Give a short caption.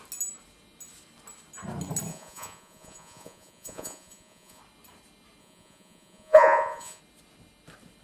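Kuvasz puppy and golden retriever at play.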